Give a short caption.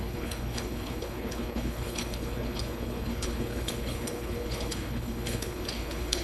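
Scattered light metallic clicks of a wrench being worked on a carburetor mounting nut.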